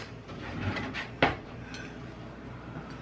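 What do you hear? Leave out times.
Metal spoons clinking against glasses of egg dye.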